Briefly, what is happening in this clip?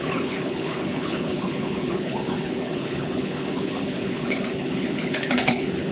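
Steak sizzling on a teppanyaki griddle as a chef's knife and spatula scrape and tap on the steel, over a steady hum.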